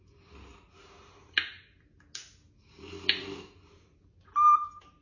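African grey parrot making a few sharp clicks and a soft low mutter, then one short whistled note about four and a half seconds in, the loudest sound.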